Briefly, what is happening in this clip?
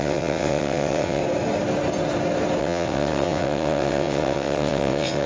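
Homemade hydraulic forging press running steadily with a constant hum while it squeezes a hot damascus steel billet. Spells of sharp crackling and ticking come and go over it.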